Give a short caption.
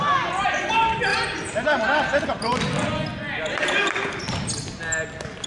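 Futsal play on a hardwood gym floor.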